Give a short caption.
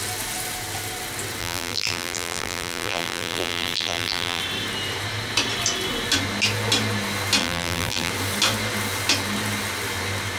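Rice-flour and date-palm-jaggery batter deep-frying in hot oil: a steady sizzle, loudest as the batter goes into the oil and easing gradually.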